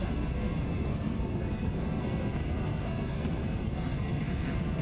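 Steady cabin noise of an Airbus A350 rolling along the runway just after landing: its Rolls-Royce Trent XWB engines running with a low, even rumble from the ground roll.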